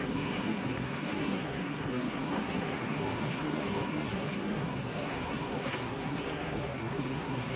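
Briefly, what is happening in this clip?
Sawmill lumber-stacking machinery running with a steady mechanical hum and clatter.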